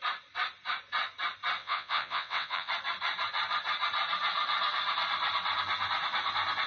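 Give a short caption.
Steam exhaust chuffs from the Rapido Trains Hunslet 16" 0-6-0 saddle tank model's DCC sound decoder, played through its on-board speaker.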